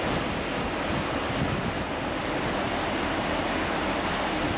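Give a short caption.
Wind blowing across the microphone over the rushing wash of a choppy sea, heard from a ferry's open deck.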